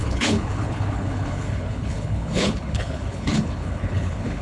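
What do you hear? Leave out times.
A handful of short, sharp knocks and clicks, spaced irregularly, over a low steady rumble.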